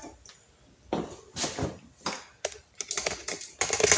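Irregular light clicks and taps of a removed plastic car grille being handled and turned over, coming more often in the second half.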